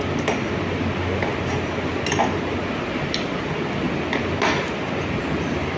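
Miniature toy kitchen pieces being picked up and set down on a hard stone floor: a few separate light clicks and clinks, the sharpest about four and a half seconds in.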